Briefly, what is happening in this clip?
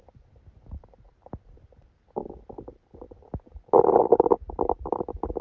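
A person's stomach rumbling and gurgling during a stomachache after a large meal.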